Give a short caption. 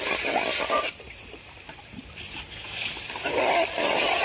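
Water poured in several splashes onto a steel wagon-wheel tire heated to about 1000 °F, hissing and sizzling into steam as it quenches the steel and shrinks it onto the wooden wheel.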